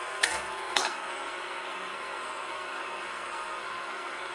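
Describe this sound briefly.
A tensile testing machine's drive hums steadily while it pulls a white specimen.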